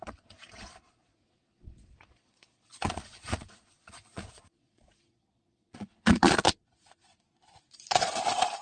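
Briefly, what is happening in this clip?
Collapsible accordion-style plastic car trash bin being stretched out, pressed down and its lid handled: plastic scraping and rustling in several bursts, with scattered clicks and a sharp knock.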